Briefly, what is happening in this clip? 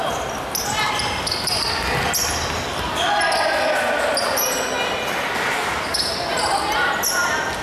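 Basketball game sounds in a large sports hall: sneakers squeaking briefly and often on the hardwood court, players calling out, and the ball bouncing.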